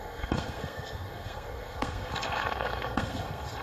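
Aerial firework shells bursting: three sharp bangs, about half a second, two seconds and three seconds in, the middle one loudest, with a faint crackling haze after the second.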